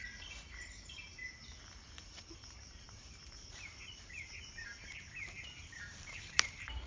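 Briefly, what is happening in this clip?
Birds chirping over a steady high-pitched insect buzz.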